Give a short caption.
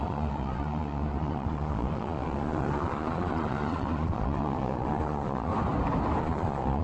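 Steady city road traffic: cars and a delivery truck passing on a multi-lane road, their tyre and engine noise swelling and easing as each goes by.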